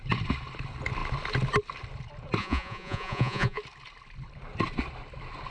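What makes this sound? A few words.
water splashing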